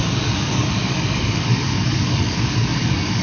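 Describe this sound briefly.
Basement ceiling fan running: a steady whoosh of moving air over a low hum.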